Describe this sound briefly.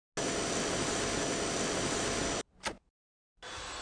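JIMMY JV53 handheld cordless vacuum cleaner running: a steady rushing of air with a thin high whine from the motor.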